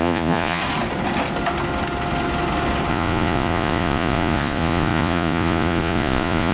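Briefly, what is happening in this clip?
Volvo mini excavator's diesel engine running steadily while it works, with the bucket scraping and crunching through dirt and stones now and then.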